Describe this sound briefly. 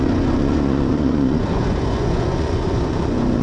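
ATV engine running under way, its pitch rising slowly several times and dropping back, over a constant rush of wind and rumble.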